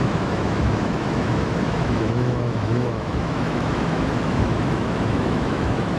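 Whitewater rapids of the Parvati River rushing over boulders: a loud, steady rush of water.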